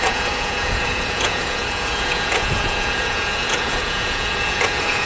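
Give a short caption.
Okamoto surface grinder running: a steady machine hum with a few high steady tones, broken by scattered light clicks and a couple of dull knocks.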